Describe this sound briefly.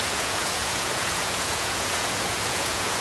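Steady typhoon rain falling on a garden, an even hiss with a few faint drop ticks.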